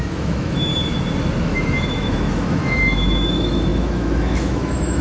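Steady low rumble of road traffic, with several brief high-pitched squeals over it.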